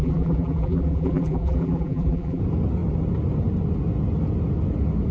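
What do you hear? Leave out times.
Jet airliner's takeoff roll heard from inside the cabin.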